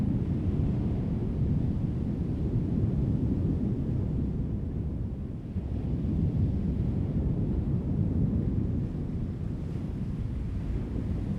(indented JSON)
{
  "title": "南田村, Daren Township - the waves",
  "date": "2014-09-05 14:19:00",
  "description": "Sound of the waves, The weather is very hot, Circular stone coast\nZoom H2n MS +XY",
  "latitude": "22.29",
  "longitude": "120.89",
  "altitude": "1",
  "timezone": "Asia/Taipei"
}